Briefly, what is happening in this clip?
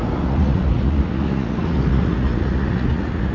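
City street ambience: steady road traffic running along a multi-lane avenue.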